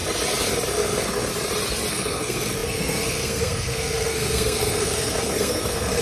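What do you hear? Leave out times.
Handheld electrostatic powder-coating gun blowing a steady hiss of air and powder, over a low steady hum.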